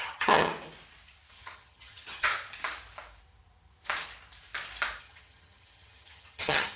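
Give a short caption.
Handling noises: a string of uneven knocks and clicks, about eight of them, as a small metal hand pump is picked up and turned over.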